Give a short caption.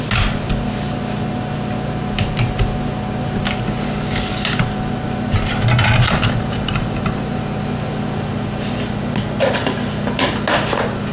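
Irregular, scattered clicks and knocks over a steady low hum.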